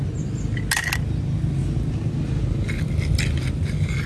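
Die-cast toy cars handled by hand over a steady low outdoor rumble: a sharp click about half a second in, then light clicks and scrapes as a toy car is pushed across rock.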